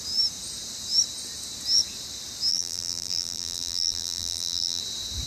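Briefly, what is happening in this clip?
Outdoor ambience.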